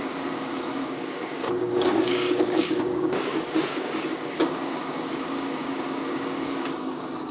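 Drill press motor running steadily, its bit boring into a wooden board for a second or two starting about one and a half seconds in, followed by a few sharp knocks of wood as the board is handled and pulled from the jig.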